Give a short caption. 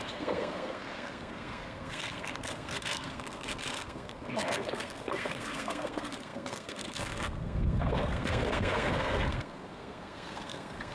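Shallow pond water sloshing and splashing as a person wades and a monitor lizard moves through it.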